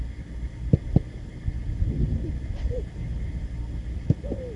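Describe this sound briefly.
A football being struck at a goalkeeper in training.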